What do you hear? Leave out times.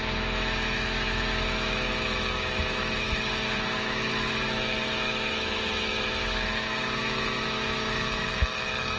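Powered parachute's engine and pusher propeller running steadily in flight, an unchanging drone, with gusty wind rumbling on the microphone.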